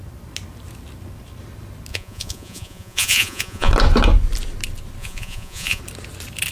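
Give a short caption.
Diagonal cutters snipping and tearing the plastic heat-shrink sleeve off a small RC battery elimination circuit (voltage regulator). A few sharp clicks.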